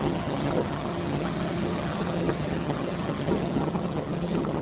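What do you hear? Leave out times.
Jet ski engines running at speed, a steady motor hum under a loud rush of water spray and wind buffeting the microphone.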